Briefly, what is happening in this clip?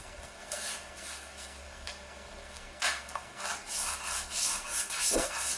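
A thin plastic laminate sheet scraping and rubbing in repeated short rasps as it is handled and worked along its edge, with a few sharp knocks as it or the board is set down.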